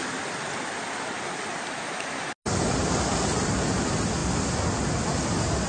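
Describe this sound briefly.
Floodwater rushing fast down a narrow lane, a steady noise of churning water.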